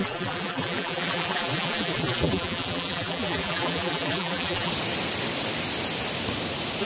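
Large waterfall with a 120-metre drop, heard close up in its spray: a steady, loud rush of falling water.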